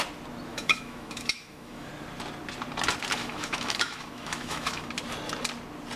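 Kitchen tongs clicking and clinking against a slow-cooker crock as raw chicken breasts are placed in it: a few scattered light clicks, then a busier run of clicks about two and a half to three and a half seconds in.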